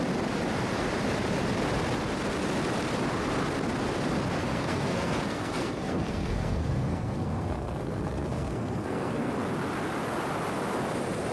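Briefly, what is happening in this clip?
Strong wind rushing over a skydiver's helmet-camera microphone during the descent.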